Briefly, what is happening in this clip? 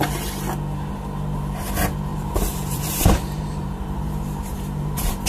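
Handling a taped cardboard parcel.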